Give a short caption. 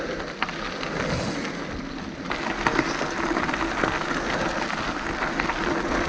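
Mountain bike tyres rolling over a gravel road.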